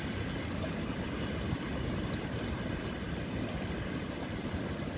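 Wind buffeting the microphone in a steady low rumble, with the wash of surf behind it.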